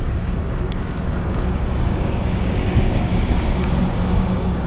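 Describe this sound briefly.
Steady low rumble of a bicycle ride on a paved path.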